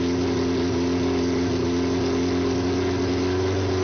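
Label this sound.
motorcycle engine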